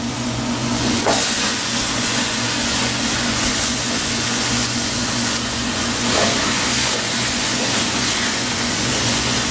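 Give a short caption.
Marinated pork chops sizzling on a smoking-hot grill grate, a steady loud hiss of searing meat.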